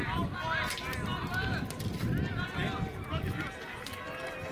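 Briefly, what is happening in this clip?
Many high children's voices shouting and calling over one another during play, with a few short, sharp knocks among them.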